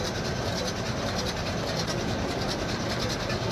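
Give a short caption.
Loud, steady engine-room din of a ship's MAN B&W two-stroke slow-speed main engine running, a dense mechanical noise with fast, even pulsing that holds without a break. The engine is running, as it must be while indicator cards are taken.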